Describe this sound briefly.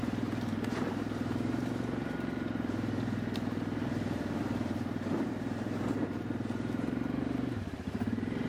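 ATV engine running steadily while riding along a trail.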